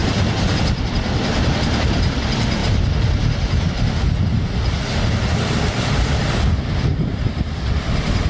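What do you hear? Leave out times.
Deutz 800 hp diesel engine of an inland cargo ship running as the vessel passes close by.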